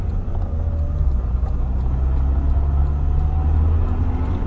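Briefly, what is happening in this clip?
A car driving, heard from inside by a dashcam.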